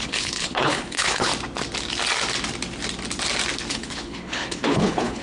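Foil trading-card pack wrapper being torn open and crumpled by hand, a dense crinkling and crackling that dies down near the end.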